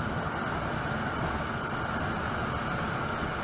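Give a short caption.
Steady wind rush and road noise of a moving two-wheeler, picked up by a microphone mounted on the bike as it rides along.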